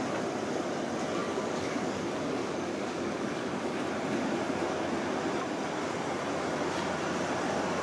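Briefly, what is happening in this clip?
Steady machinery noise from a crab boat's engine and deck gear: an even, unbroken hum and hiss with a faint steady tone running through it.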